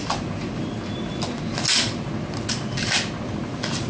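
Plastic claw gloves clicking and clacking as they are handled, a few short sharp clicks with two louder clacks about two and three seconds in, over a steady low room hum.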